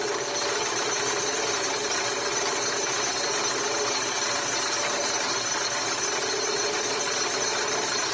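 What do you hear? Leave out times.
A drill press running steadily with a half-inch sanding drum in the chuck, the drum sanding the inside edge of a cut-out in an MDF board, under a steady motor hum.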